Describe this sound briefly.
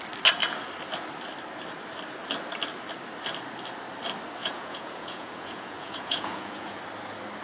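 Wheel nuts being spun off the studs of a steel car wheel by hand, giving irregular small metallic clicks and clinks over a steady background noise.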